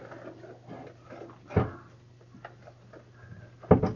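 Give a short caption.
Handling sounds of a Stihl chainsaw with its engine off being moved about: rustling and light rattles.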